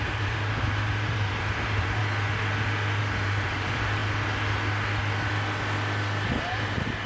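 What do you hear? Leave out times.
Vehicle driving, heard from inside the cabin: a steady low engine and road drone, with a few brief louder stretches along the way.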